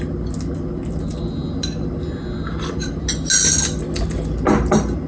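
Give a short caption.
A metal spoon stirring coffee in a ceramic mug, clinking against its sides in scattered light taps.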